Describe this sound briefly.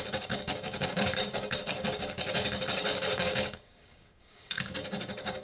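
A thin file scraping back and forth inside the central burner hole of a nickel-plated copper camping stove.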